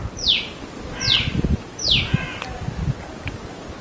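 A bird calling: three short notes, each falling steeply in pitch, about a second apart.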